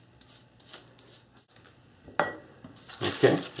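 A pastry brush swishing in short, soft strokes over oiled parchment paper, then a single sharp click a little past halfway as the brush is set down against the bowl. Near the end the parchment sheet rustles as it is picked up.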